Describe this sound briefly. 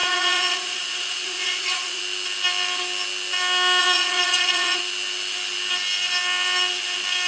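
Handheld high-speed rotary tool (Dremel-style) drilling a burr hole through a 3D-printed plastic skull model.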